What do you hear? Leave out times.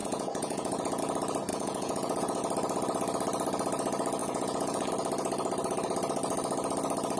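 Honda Beat FI scooter's single-cylinder, fan-cooled four-stroke engine idling steadily just after starting, with its fan cover off. The engine runs with a fast, even beat.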